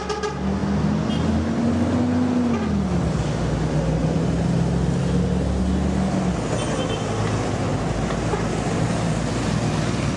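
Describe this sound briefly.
Busy city street traffic.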